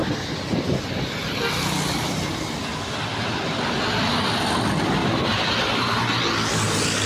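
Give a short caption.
Road traffic passing close by: trucks and motorcycles drive past one after another, their engine and tyre noise swelling as each one nears.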